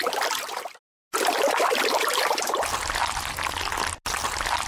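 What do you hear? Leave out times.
Wet mud and water sloshing and trickling, broken by a few short cuts to silence.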